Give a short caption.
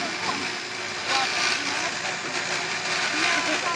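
A motor whirring steadily, with people talking in the background.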